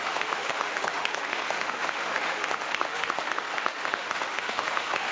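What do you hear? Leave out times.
Audience applause: dense, steady clapping from a large crowd.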